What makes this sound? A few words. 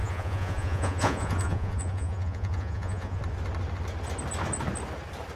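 utility vehicle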